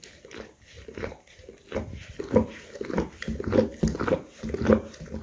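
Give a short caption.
An English cream golden retriever licking and nibbling at his own paw, heard close up.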